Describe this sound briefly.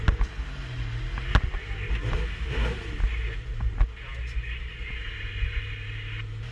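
Metro 6R4's V6 rally engine idling steadily, heard from inside the cabin.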